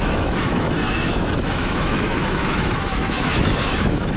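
Sur-Ron Ultra Type R electric dirt bike ridden at speed on a dirt track: a steady rush of wind on the microphone and knobby tyres on loose dirt, with low rumble from the bumps and a faint high motor whine.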